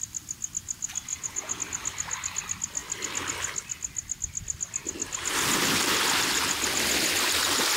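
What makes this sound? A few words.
ocean waves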